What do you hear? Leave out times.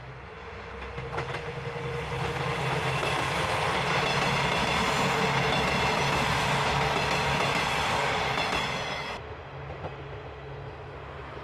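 A JR East KiHa 110 series diesel multiple-unit train approaches and passes close by, its diesel engines running with the rhythmic clickety-clack of wheels over rail joints.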